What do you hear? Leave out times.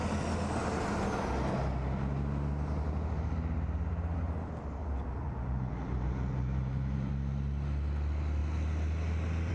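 Road traffic passing.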